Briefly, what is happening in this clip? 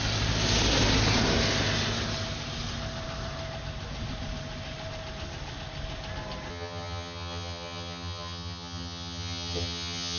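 Road traffic on a wet road.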